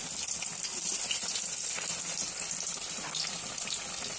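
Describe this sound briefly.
Breaded paneer cutlets deep-frying in hot oil: a steady, high sizzle scattered with many small crackles and pops.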